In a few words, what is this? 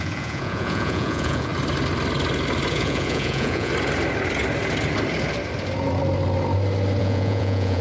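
tractor engine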